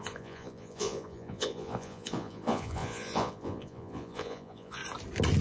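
Mouth sounds of biting and chewing a crisp green Marian plum (plum mango) coated in chili salt: scattered small crunchy clicks, with a louder bite-like sound near the end.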